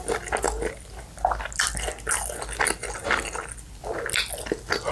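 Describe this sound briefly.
Close-miked chewing and biting of stir-fried spicy pork (jeyuk-bokkeum): many small, irregular mouth clicks and smacks.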